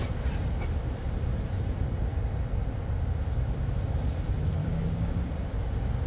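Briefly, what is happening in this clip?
A kitchen knife slicing tomatoes on a cutting board, giving a few scattered taps and clicks, over a steady low rumble.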